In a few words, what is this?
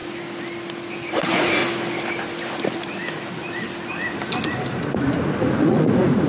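golf shot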